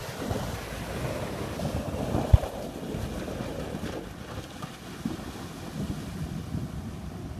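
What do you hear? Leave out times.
Water splashing and churning around a 2013 Jeep Wrangler as it drives through a shallow river, with wind buffeting the microphone.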